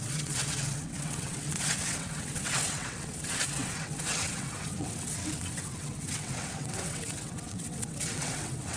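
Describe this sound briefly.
Dry sand-cement blocks being broken and crushed by hand: a grainy crackling and crumbling, in many short irregular strokes, as the blocks give way and loose powdery grit shifts and sifts through the fingers. A steady low hum runs underneath.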